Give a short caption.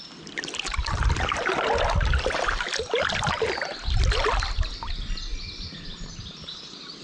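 Water splashing and trickling as a hooked trout is played at the surface close to the angler.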